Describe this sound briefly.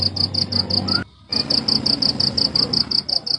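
Crickets chirping in a steady, high-pitched, rapid even pulse.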